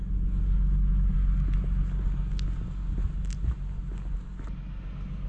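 Van engine idling, a steady low rumble, with a few faint clicks over it.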